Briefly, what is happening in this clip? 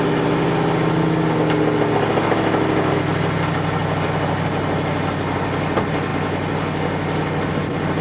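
Audi RS5 cold start with the sports exhaust flap open in Dynamic mode.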